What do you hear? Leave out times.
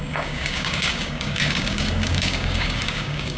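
Hands mixing and squeezing cracked green olives with salt, lemon and chili pieces in a plastic bowl: irregular wet crunching and clicking as the olives rub and knock together.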